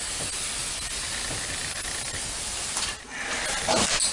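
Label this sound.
spray can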